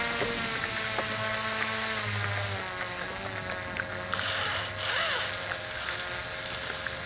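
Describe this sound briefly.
The small motor of a radio-controlled rescue boat running with a steady whine, heard close up from a camera mounted on the boat. Its pitch steps down and up several times as the throttle changes.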